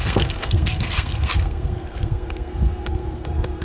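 Clear plastic bag crinkling as a plastic bangle is pulled out of it, densest in the first second and a half, followed by a few light scattered clicks and rustles as the bangle is handled.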